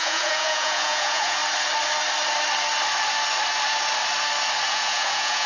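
Milwaukee M12 cordless mini band saw running steadily as its brand-new 18-tooth-per-inch blade cuts through threaded rod held in a vise: a steady motor whine with the hiss of the blade in the metal.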